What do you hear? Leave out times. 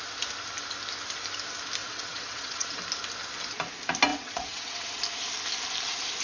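Eggplant patties frying in shallow vegetable oil in a nonstick pan: a steady sizzle with crackling.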